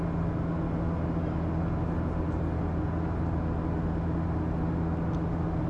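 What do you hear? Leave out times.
Steady cabin drone of a Boeing 737-800 with its CFM56-7B engines at constant thrust: a deep hum with a few steady tones above it, unchanging throughout.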